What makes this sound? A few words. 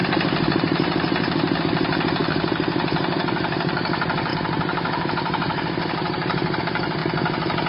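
walking tractor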